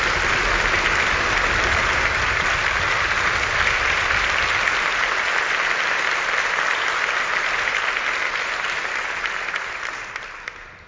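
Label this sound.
audience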